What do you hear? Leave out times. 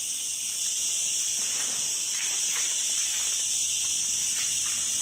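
Steady high-pitched hiss.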